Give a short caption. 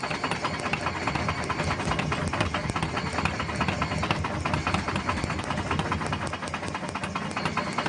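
Mechanical power hammer running and pounding a red-hot steel axe head on its anvil: a fast, even run of heavy mechanical blows.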